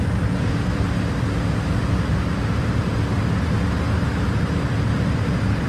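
Steady, loud low mechanical rumble with a faint steady hum running through it.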